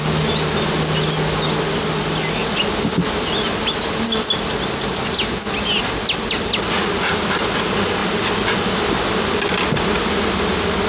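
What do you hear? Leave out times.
Honeybees buzzing in a steady hum at the hives.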